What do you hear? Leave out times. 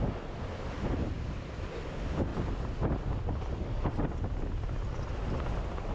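Wind buffeting the microphone over surf breaking and washing against rocks.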